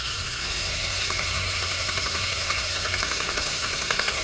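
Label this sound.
electric drill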